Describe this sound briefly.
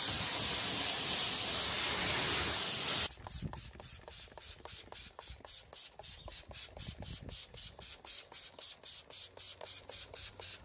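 Pressure washer jet spraying water against a car's bodywork and wheel, a loud steady hiss.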